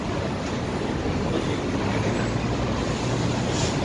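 Steady city street background noise: an even rumble of traffic with no distinct events, slowly growing a little louder.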